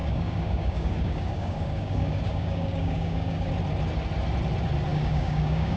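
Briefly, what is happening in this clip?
Scania L94UB Wright Solar single-deck bus heard from inside the saloon: its five-cylinder diesel engine runs steadily under way, the engine note rising and falling a little as the bus speeds up and eases off.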